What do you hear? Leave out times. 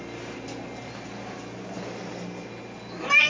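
Thai (Wichien Maat) cat meowing.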